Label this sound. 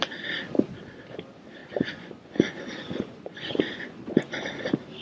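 footsteps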